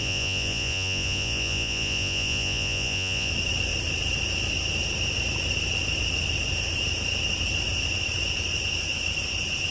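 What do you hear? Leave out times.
Insects shrilling in one steady, unbroken chorus at several high pitches, over a low rumble.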